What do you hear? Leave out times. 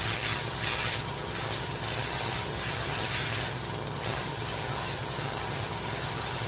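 Airbrush spraying a mist coat of thinned enamel paint at about 15 to 18 PSI: a steady hiss of air and paint that swells briefly a few times early on. Under it runs the steady hum of the airbrush compressor.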